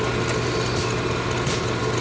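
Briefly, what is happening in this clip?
Metal-cutting bandsaw running with a steady motor hum as its blade cuts through aluminum block.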